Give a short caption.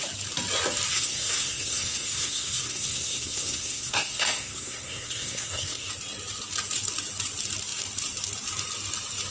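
Rice stir-frying in a stainless steel wok: a steady sizzle with irregular scrapes and clicks of a plastic spatula against the pan.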